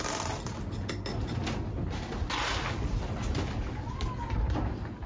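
Pumice gravel being scooped and poured into a succulent's pot: soft scraping and rattling of small stones, with one louder pour about two and a half seconds in.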